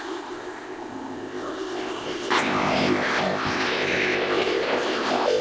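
Chevrolet Corvette C6 race cars' V8 engines at racing speed: one car passes and fades away, then, after a sudden cut about two seconds in, another approaches loud and passes under power.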